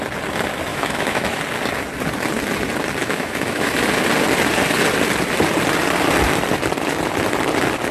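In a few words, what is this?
rain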